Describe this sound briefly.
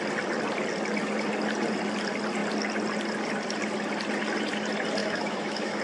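Steady rush of flowing creek water, an even trickling wash with no breaks.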